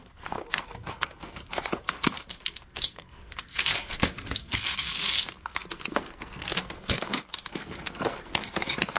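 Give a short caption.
Stiff clear plastic blister packaging of a deadbolt lock being handled and pried open by hand: a run of small crackles and clicks.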